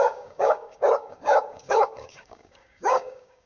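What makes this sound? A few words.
dog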